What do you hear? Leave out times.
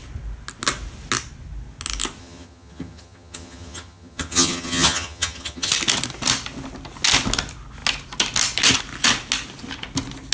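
Packaging being handled and torn: a paper seal strip peeled off a hard plastic toy shell, with crackling, short rips and sharp clicks and taps of the plastic coming in irregular bursts, and a few longer tearing stretches.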